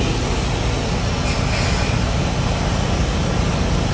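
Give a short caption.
Semi-truck tractor's air-ride suspension dumping its air with a steady hiss as the fifth wheel lowers, over the low rumble of the idling diesel engine.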